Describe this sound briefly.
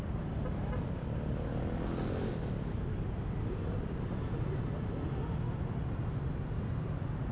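Busy street traffic, mostly motorbike and scooter engines with cars, a steady din.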